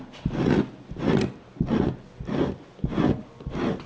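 Fleshing tool scraping a stretched beaver pelt against a wooden board, in repeated rubbing strokes about one every two-thirds of a second.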